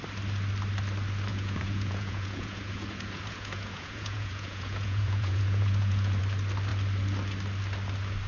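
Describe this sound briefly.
Steady rain falling, with many small separate drop ticks over an even hiss.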